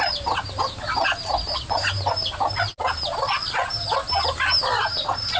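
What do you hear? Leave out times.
A hen and her chicks.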